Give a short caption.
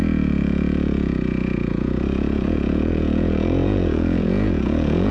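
2014 Kawasaki KX250F four-stroke single-cylinder motocross engine running at steady low revs.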